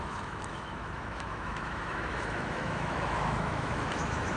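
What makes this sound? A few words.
road traffic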